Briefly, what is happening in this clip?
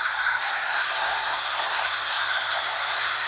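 Tornado winds blowing hard: a loud, steady rushing noise that holds without let-up.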